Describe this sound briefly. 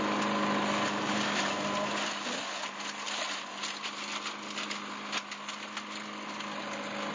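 Patriot Forester chipper-shredder's 10 hp Tecumseh engine running steadily while leafy branches are shredded, with constant crackling and snapping from the rotor.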